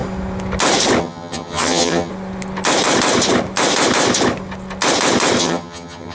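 An AR-style rifle fired in quick strings of shots: about six bursts of rapid fire, the longer ones near the middle and end lasting close to a second each.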